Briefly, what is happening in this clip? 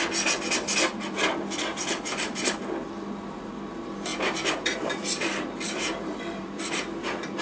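Metal spatulas scraping frozen ice cream across the stainless steel cold plate of a rolled ice cream machine, rasping strokes as the sheet is pushed up into rolls.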